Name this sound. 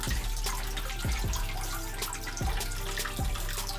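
water drip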